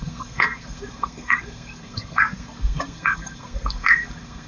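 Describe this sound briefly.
Mouth clicks and pops made with the tongue and lips right up against a microphone.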